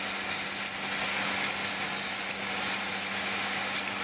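Automatic roller-clamp assembly machine running: a steady mechanical whir over a constant low hum, with a couple of faint ticks.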